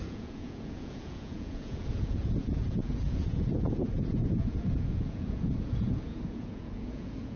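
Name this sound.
wind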